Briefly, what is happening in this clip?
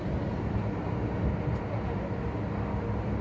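Steady running noise inside a car of an MTR M-Train (Metro-Cammell electric multiple unit) at speed in the tunnel: a constant low rumble of wheels on rails, with a few faint steady hum tones.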